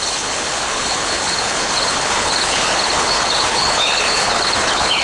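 Outdoor ambience fading in: a steady wash of noise with small birds chirping, short high chirps at first and quicker, sweeping calls near the end.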